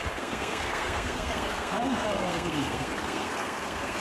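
Shallow seawater swishing steadily around a wader's legs, with a brief voice sound about two seconds in.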